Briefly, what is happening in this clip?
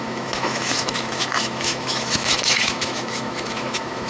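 Pokémon trading cards being handled by hand: rustles of the cards sliding and fanning, with small taps and flicks.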